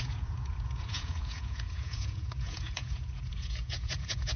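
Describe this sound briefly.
Glass jar of crushed paradichlorobenzene mothball powder handled in rubber-gloved hands: its metal screw lid is twisted and the jar tilted, giving irregular gritty scraping and ticking.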